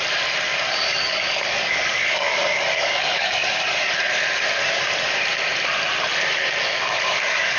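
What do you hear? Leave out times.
Water cascading down a small tiered waterfall over rock ledges: a steady splashing rush without a deep rumble.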